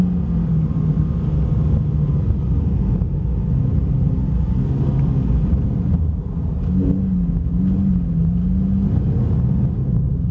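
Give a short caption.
Porsche 911 Carrera 4S (991)'s 3.8-litre flat-six heard from inside the cabin, running at about 3,000 rpm and rising and falling with the throttle as the car slides on ice. Under it runs a steady low rumble from the studded tyres on the ice.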